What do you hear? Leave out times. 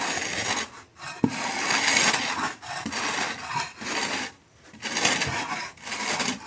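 A long-handled tool scraping and pushing loose earth across an earthen floor in repeated rough strokes.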